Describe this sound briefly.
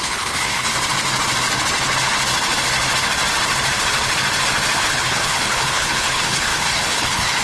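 Union Pacific 844's steam chime whistle blowing a long chord of several notes.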